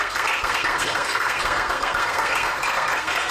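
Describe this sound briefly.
Audience applause.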